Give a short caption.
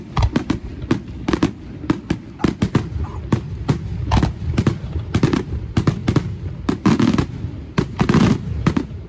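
Fireworks display.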